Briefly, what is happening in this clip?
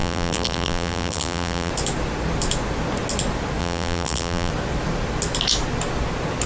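Computer mouse clicking.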